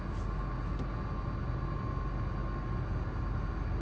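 Steady hum and hiss of car-cabin background noise, with a faint steady tone above it, typical of a parked car's ventilation fan and running engine.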